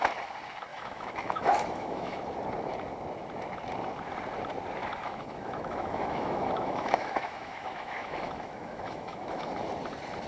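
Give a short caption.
Mountain bike rolling fast down a dirt trail: a steady rush of wind on the helmet camera's microphone and tyres on dirt, with scattered sharp knocks and rattles from the bike over bumps.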